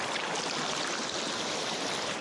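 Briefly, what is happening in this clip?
Shallow, fast mountain stream rushing and splashing over granite boulders and rocks, close to the microphone.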